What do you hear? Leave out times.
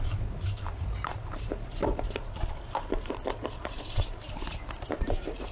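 Thin, layered slate slabs cracking and crunching as they are snapped apart: a run of sharp, irregular snaps and crackles at uneven intervals.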